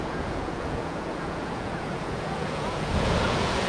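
Sea surf washing onto a sandy beach: a steady rush of breaking waves that grows louder about three seconds in.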